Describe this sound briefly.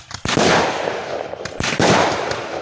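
Fireworks display.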